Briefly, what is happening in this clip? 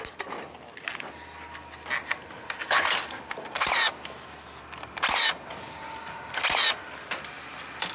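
Scattered sharp clicks and knocks, about half a dozen with quiet between them, with a few short raspy scrapes, from steel roofing panels and tools being handled and set in place on a metal roof.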